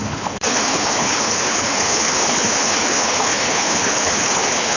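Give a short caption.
Small mountain stream running over rocks, a steady rush of water.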